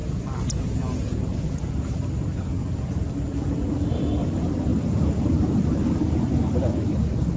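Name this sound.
background noise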